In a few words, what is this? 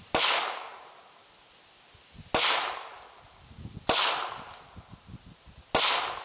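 pistol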